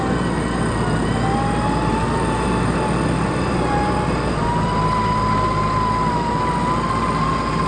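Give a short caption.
4x4 engine running with its wheels churning through deep mud.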